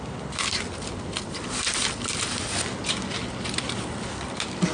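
Irregular crackling and rustling of clothing and scuffling from two people grappling in a staged struggle, with a sharp click near the end and a brief low vocal sound right at the end.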